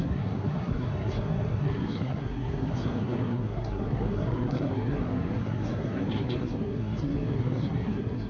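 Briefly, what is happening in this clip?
Steady low engine rumble from tugboats working hard to turn a large warship.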